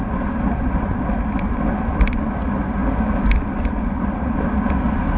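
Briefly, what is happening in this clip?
Steady wind buffeting and road rumble on a road bike's mounted camera microphone while riding in a group, with a few small clicks and rattles from bumps in the road.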